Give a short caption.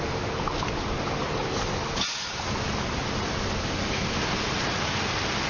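Water gushing from a water truck's rear spray bar onto gravel, a steady rushing hiss, with the truck's International DT466 diesel engine running underneath.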